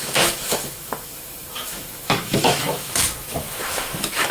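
Hard plastic parts of a Transformers Earthrise Sky Lynx figure being handled and set down: irregular clicks and knocks, the two loudest about a third of a second in and about three seconds in.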